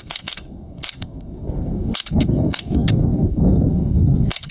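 Suppressed 9mm shots from a B&T APC9 with a JK Armament 155 PCX suppressor: three quick shots at the start, then single shots spaced about a second apart, and two more in quick succession near the end. A low rumbling noise runs under the later shots.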